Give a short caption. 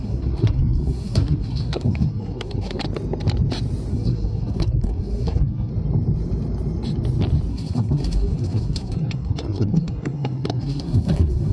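Road and engine noise inside a moving car, a steady low rumble.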